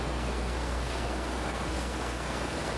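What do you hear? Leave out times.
Water rushing and splashing along the hull of a moving boat, a steady noise over a low rumble, with wind on the microphone.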